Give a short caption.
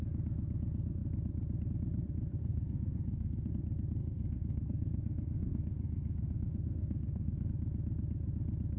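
Harley-Davidson Fat Bob V-twin with a KessTech ESM3 exhaust idling steadily.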